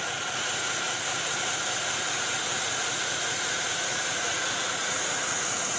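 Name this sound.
diesel engine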